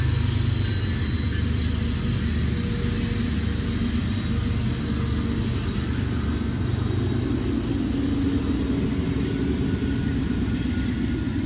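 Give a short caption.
Freight train passing close by.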